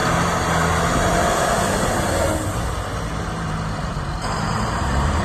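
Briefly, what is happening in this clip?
Volvo A30E articulated dump truck's diesel engine running hard to drive the hydraulics as the dump body tips up.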